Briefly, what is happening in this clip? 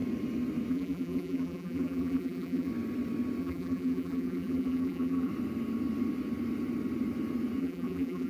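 Homemade refractory furnace running under forced air fed through its side pipe: a steady, even roar with a thin steady whine above it.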